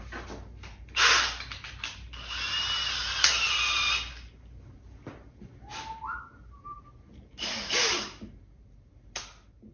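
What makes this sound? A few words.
cordless drill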